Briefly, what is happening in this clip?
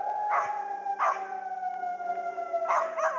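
A Pembroke Welsh Corgi howling along in many short repeated calls to a civil defence siren on its monthly test. The siren wails in long cycles.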